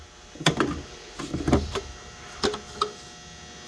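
A few light, scattered knocks and clicks of handling work, spread irregularly over a faint steady background hum.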